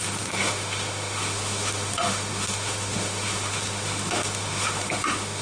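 Steel spatula stirring fried chickpeas in a non-stick frying pan, with irregular clicks and scrapes of metal on the pan over a faint sizzle, and a steady low hum underneath.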